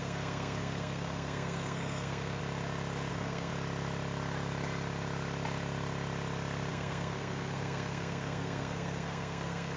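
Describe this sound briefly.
A steady hum of several low tones over an even hiss, unchanging throughout, with a few faint high chirps.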